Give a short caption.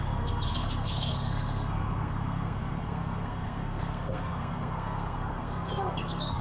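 Small songbirds chirping and singing in short phrases, over the steady low hum of an idling narrowboat engine.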